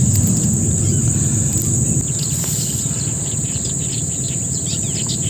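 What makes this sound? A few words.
insects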